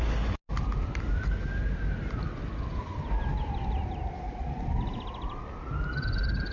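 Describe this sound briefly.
A siren wailing.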